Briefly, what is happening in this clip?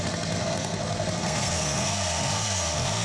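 Poulan 2000 two-stroke chainsaw engine running after a carburetor rebuild.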